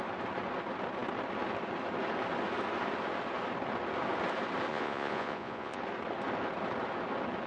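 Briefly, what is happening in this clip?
Steady, loud rush of wind buffeting a camera microphone mounted on a hang glider in flight.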